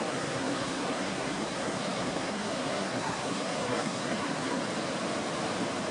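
Merced River whitewater rushing over granite rapids: a steady, unbroken roar of water.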